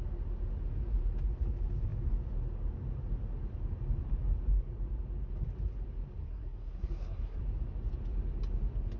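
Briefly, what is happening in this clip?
Steady low rumble of city traffic and road noise.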